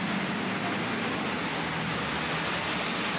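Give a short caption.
Busy city street traffic.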